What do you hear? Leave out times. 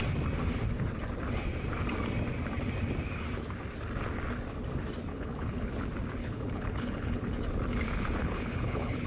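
Wind rushing over the microphone of a mountain bike riding along a dirt trail, with the rumble of knobby tyres rolling over the ground.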